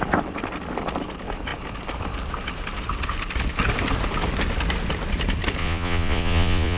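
Mountain bike rolling fast downhill on a rough dirt and grass singletrack: a steady tyre rumble with a constant rattle and clatter of the chain and frame over bumps, and wind rumbling on the microphone.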